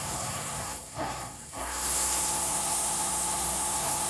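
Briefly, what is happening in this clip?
Compressed-air blow gun hissing steadily with a whistling tone.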